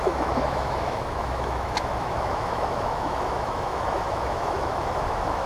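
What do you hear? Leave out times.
Steady rush of stream water.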